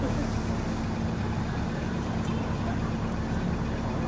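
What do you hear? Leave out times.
A bus engine runs with a steady low hum amid city traffic noise, heard from the open top deck of the bus.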